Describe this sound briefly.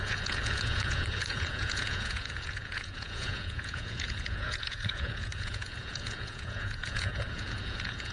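Blizzard wind buffeting the camera's microphone during a ski descent, a steady low rumble over the hiss of skis running through snow, with many small clicks.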